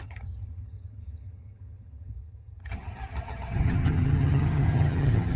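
A few clicks from the ignition key, then the BMW E30's turbocharged M42 four-cylinder cranks briefly and catches about three seconds in. It flares up in revs and settles into a loud, steady idle. This is a cold start, through an exhaust that has just been fitted with a twister resonator and is much quieter.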